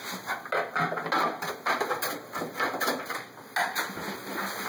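Footsteps on stairs: about a dozen irregular knocks and clicks.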